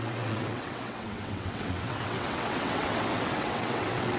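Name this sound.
ocean waves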